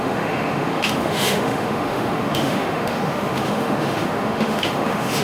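Eating by hand: a few scattered wet mouth clicks and smacks while chewing rice and curry, with fingers gathering rice on a steel plate, over a steady background hiss.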